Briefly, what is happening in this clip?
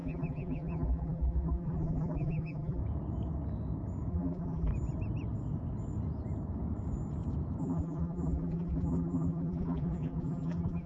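Mute swan cygnets peeping in short runs of soft, high notes, a few times, over a steady low rumble.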